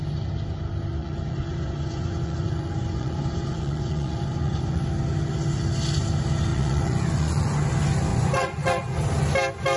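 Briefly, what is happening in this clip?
Union Pacific SD70M diesel locomotive approaching at the head of a freight train: a low rumble that grows steadily louder.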